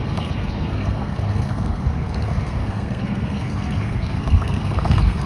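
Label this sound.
fishing reel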